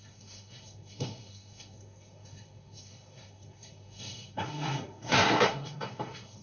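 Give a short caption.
Soft scraping strokes of a metal palette spatula smoothing whipped cream on a cake.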